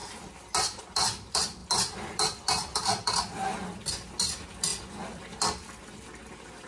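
A spatula scraping and knocking against a metal wok as chicken is stirred: about fifteen quick strokes, stopping about five and a half seconds in.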